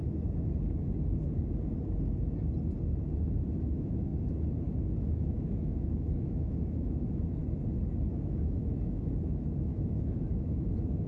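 Steady low rumble of an Airbus A320's engines and airflow heard inside the passenger cabin from a window seat over the wing, even and unchanging throughout.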